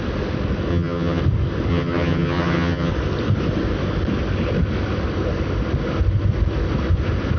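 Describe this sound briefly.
Wind rushing over the microphone on a moving motorcycle, over the steady running of its engine and the road noise of riding at speed.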